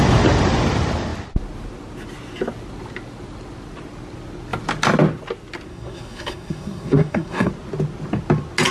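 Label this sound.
dishes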